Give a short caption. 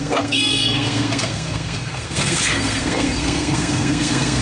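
A steady low engine hum, with sharp metallic clanks of large steel cooking pots and lids being handled.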